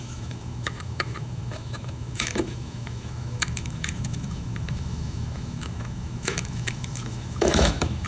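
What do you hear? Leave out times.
Scattered light clicks and snips of scissors trimming the corners of double-sided adhesive tape on the back of a small blind-spot mirror.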